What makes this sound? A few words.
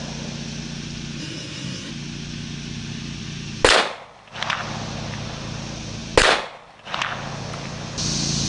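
pistol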